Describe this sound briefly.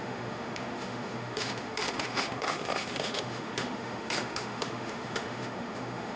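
Liquid poured into a clear plastic pitcher holding coffee and sugar.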